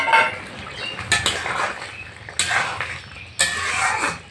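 Metal spatula clanking and scraping against an aluminium kadai while stirring a potato and egg curry. A loud ringing metal clank comes right at the start, followed by irregular scrapes and knocks.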